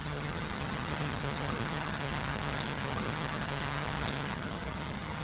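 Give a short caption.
Heavy truck's diesel engine running steadily under outdoor noise.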